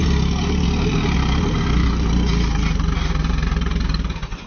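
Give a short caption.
Mahindra Thar's engine pulling up a sandy slope, a steady low drone that grows louder as the vehicle comes closer.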